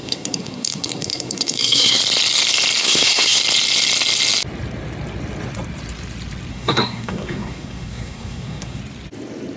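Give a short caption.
Mustard seeds, sesame seeds, curry leaves and green chillies sizzling and crackling in hot oil in a small pan for a tadka.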